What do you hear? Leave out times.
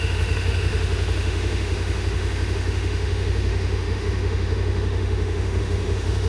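KTM 1290 Super Adventure S's V-twin engine.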